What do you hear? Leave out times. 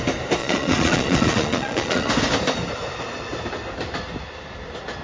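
Amtrak passenger train with an ACS-64 electric locomotive passing at speed.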